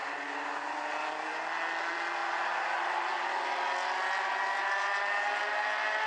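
A pack of Bumblebee-class compact stock cars racing on an oval track, many engines running together with their pitches rising slowly as they accelerate.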